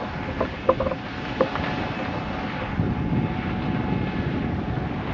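Wind rushing over the microphone of a camera flown on a drone, a steady rumbling noise with a few short sharp clicks about a half and one and a half seconds in.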